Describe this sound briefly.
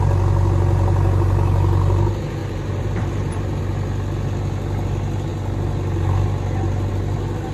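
Diesel engine running steadily at low speed.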